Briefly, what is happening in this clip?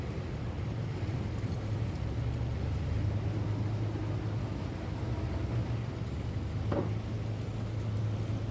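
Small riverboat's engine running steadily under way, a low drone.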